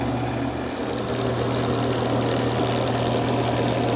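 Craftsman wood lathe running at speed with a steady motor hum, a bloodwood pen blank spinning on the mandrel.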